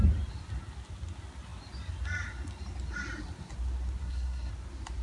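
Low rumble and handling noise as the opened geared hub motor is turned by hand, with a bump about a third of half a second in. Two short, harsh animal-like calls come about a second apart in the middle.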